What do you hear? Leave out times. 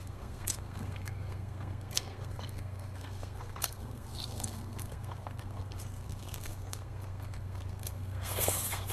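Close-miked eating: biting and chewing meat off a curried mutton leg bone.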